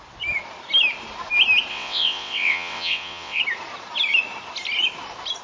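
American robin singing: a run of short, clear whistled phrases with quick up-and-down glides, about two a second, starting about half a second in.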